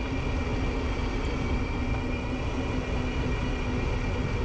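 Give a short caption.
Steady rumbling noise with faint whining tones that waver slightly in pitch.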